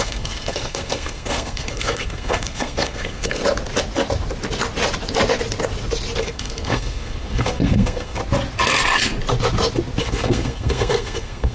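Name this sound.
slime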